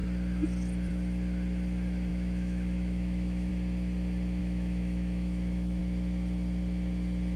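Steady low electrical hum, mains hum in the call's audio, with nothing else sounding.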